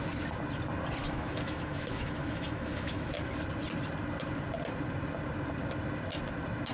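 German Shepherd gnawing on a Chewber chew toy: irregular sharp clicks and snaps of teeth on the toy, about nine in all, the loudest near four and a half and six and a half seconds in.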